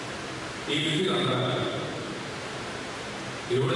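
A man speaking into a microphone over a public-address system, in two phrases, about a second in and near the end. A steady hiss fills the pauses between them.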